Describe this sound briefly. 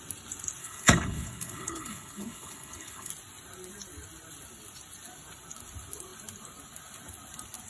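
A vegetable and egg batter sizzling and crackling in a frying pan.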